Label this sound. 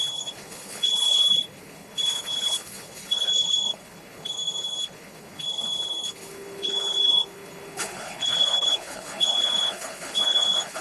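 diesel engine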